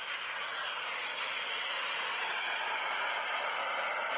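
FLS Microjet (Bede BD-5J) single turbojet at takeoff power as the tiny jet flies low past and climbs away: a loud, rushing jet noise with a whine that slides down in pitch as it goes by.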